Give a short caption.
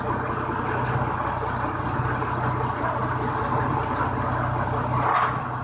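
Toyota 5-ton forklift engine running at a steady idle.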